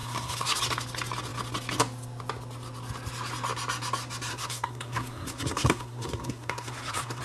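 Fingers rubbing and scratching over the case of a Sony Walkman WM10 cassette player, in short irregular scrubbing strokes, cleaning grime off it. A steady low hum runs underneath.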